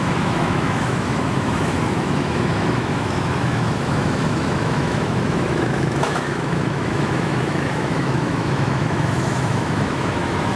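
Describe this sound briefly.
Steady low engine noise.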